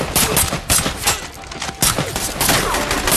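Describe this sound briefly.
A firefight: irregular gunshots and short bursts of automatic fire in quick succession.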